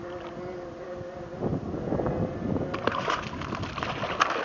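A gar thrashing in a landing net at the water's surface: irregular splashing and sloshing that starts about one and a half seconds in and goes on until near the end.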